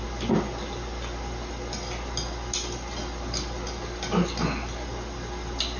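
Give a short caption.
Chopsticks clicking against a ceramic plate of noodles.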